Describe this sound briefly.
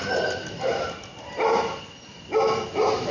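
Siberian husky barking in short bursts, again and again.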